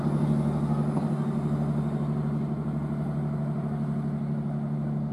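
Argo Sindoro passenger train rolling past, its coaches going by with a steady low engine drone that slowly fades as the train pulls away.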